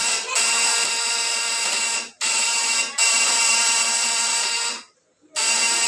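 Homemade battery-powered high-voltage inverter with vibrating contact-breaker points buzzing loudly as it drives a load. The buzz cuts out briefly about three-quarters of half a second in and again around two seconds in, then stops for about half a second near the end before it resumes.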